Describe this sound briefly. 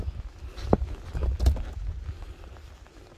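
Light rain falling on garden plants, heard as scattered drop ticks over a soft patter.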